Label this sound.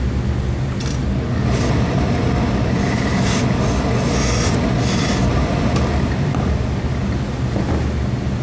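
steam iron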